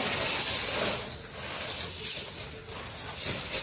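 Thin plastic carrier bag rustling and crinkling as a hand and a plastic cup dig into it to scoop out dry basmati rice, with a few sharper crinkles.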